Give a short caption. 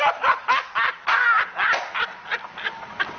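A man laughing hard in rapid fits.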